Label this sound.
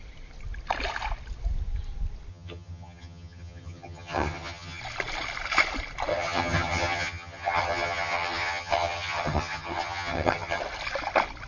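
water splashing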